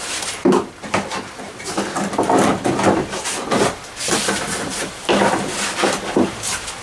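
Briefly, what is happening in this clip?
Irregular knocks, creaks and plastic clatter of a Kia Carens' rear bumper cover being pulled, prodded and twisted to free it from its clips and fixings, in a small echoing garage.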